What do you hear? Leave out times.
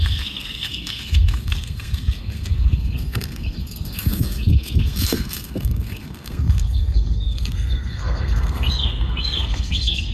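Aluminium foil crinkling and rustling in stretches as it is folded and pressed around food by hand.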